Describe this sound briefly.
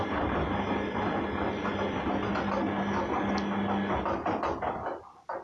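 Arçelik front-loading washing machine drum turning during a wash, with the motor humming and sudsy water and laundry sloshing and clattering inside.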